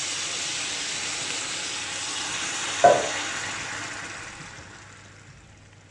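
Chicken, tomatoes and peppers sizzling in a stainless steel pan as pineapple juice is poured in; the sizzle dies away over the last couple of seconds. One sharp clink about halfway through is the loudest sound.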